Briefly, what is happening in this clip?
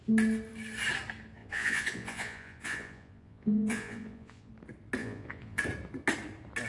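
Steel fencing blades clicking and scraping against each other in a run of quick parries and hits.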